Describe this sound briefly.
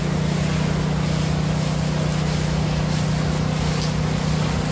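Soft-wash pump humming steadily while the wand sprays a light mist of conditioner onto house siding, with an even hiss.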